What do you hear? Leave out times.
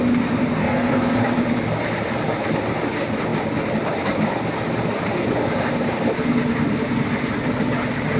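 A chain ferry running, heard from inside a bus parked on its deck: a steady mechanical rumble and rattle, with a low engine hum that comes and goes.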